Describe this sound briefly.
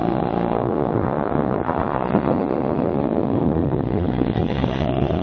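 Indoor rental go-kart's motor running at racing speed, its pitch rising and falling again and again as the kart speeds up and slows for corners, over a steady bed of wind and tyre noise on a helmet-mounted camera.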